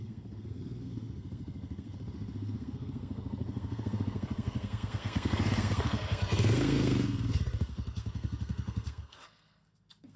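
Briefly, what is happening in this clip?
2021 Royal Enfield Himalayan's single-cylinder engine running as the bike is ridden around the yard.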